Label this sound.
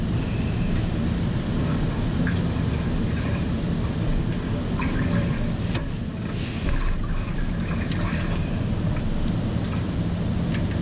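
drone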